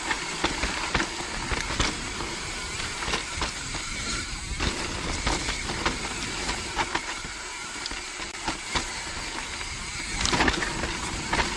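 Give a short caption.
Mountain bike descending a wet, rooty trail, heard from the rider's camera: a continuous rush and rumble of wind and tyres with irregular knocks and rattles from the bike over roots and drops.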